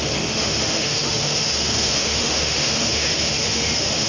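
Egg and grated cauliflower mixture frying in a pan, with a steady, even sizzle.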